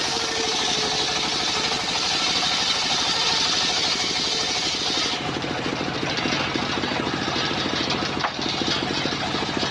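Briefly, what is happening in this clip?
Homemade engine-driven table circular saw ripping timber into rafters. The engine runs steadily throughout.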